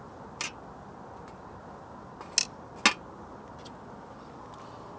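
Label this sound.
aluminium foil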